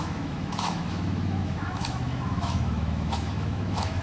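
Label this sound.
knife chopping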